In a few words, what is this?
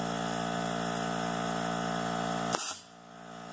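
air cannon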